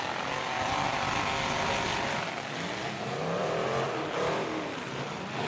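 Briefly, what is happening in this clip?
Several demolition-derby pickup truck engines revving up and down over one another as the trucks push and ram, with a few sharp bangs of metal hitting metal.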